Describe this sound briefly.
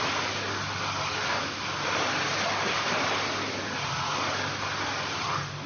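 Churning, bubbling water of an indoor pool with its jets running: a steady rushing hiss over a low hum.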